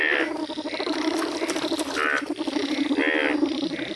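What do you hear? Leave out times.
Breeding chorus of male Indian bullfrogs calling.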